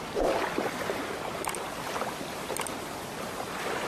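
Steady water ambience like lapping or a stream, with a splash-like thump near the start and two sharp clicks about a second apart.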